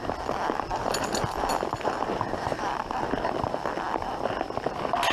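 Horse walking on a dirt forest trail: irregular soft hoof steps and small knocks and rustles from tack and brushing leaves, with a louder brief noise about five seconds in.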